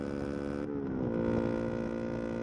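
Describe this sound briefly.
Motorcycle engine running while riding.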